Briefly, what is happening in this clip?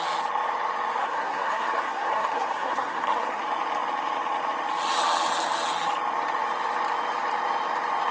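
Electric drill running as its bit bores into plywood, a steady motor whine with louder rasping surges as the bit cuts, the last three short and sharp.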